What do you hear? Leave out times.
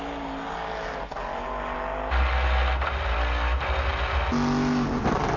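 Race-car engine of the Hoonicorn, a 1965 Ford Mustang drift car with a twin-turbo V8, running hard up a mountain road. Its pitch rises and falls with the throttle.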